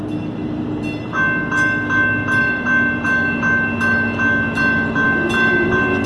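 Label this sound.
crossing bell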